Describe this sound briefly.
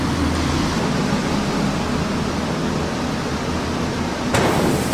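Steady hum and rushing background noise.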